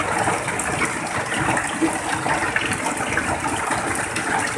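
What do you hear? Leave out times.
Rain falling steadily on a tin roof, with runoff pouring off the roof edge in a continuous stream.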